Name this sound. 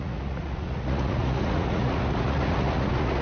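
wind and waves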